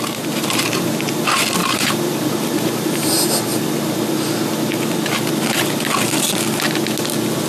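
A dwarf hamster nibbling a millet spray: irregular crisp crunching and cracking of the seeds, with the sharpest cracks about one to one and a half seconds in, over a faint low steady hum.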